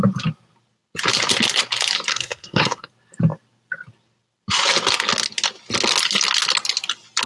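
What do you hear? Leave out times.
Handling noise from a plastic bag of rotisserie chicken.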